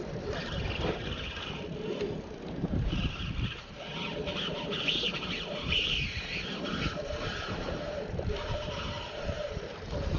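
Spinning reel being cranked to wind in a hooked fish, heard under gusty wind buffeting the microphone.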